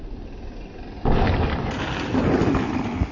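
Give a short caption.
Low steady outdoor rumble.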